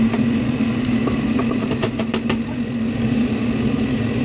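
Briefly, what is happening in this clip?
Bacon and carrots sizzling as they fry in a pan, over a steady low hum.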